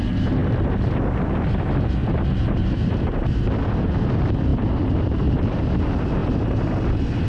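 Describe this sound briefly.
Motorcycle engine running under way, its pitch rising and falling with throttle and gear changes, with wind rushing over the microphone.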